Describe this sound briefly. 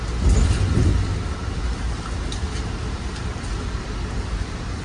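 Passenger train running at speed, heard from inside the coach.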